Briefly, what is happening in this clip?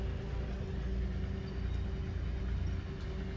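A 1966 Ford 2000's 2.6-litre three-cylinder diesel engine idling steadily, heard up close.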